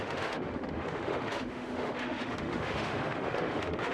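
Wind buffeting the phone's microphone on a moving motorboat, a loud steady rush with a faint low engine hum coming and going beneath it.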